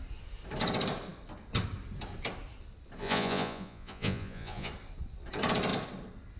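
Handbrake lever of a 1977 Datsun 260Z ratcheting up three times in loud runs of clicks, with softer clicks in between. Pulling it repeatedly is how the rebuilt self-adjusting rear drum brake shoes are set.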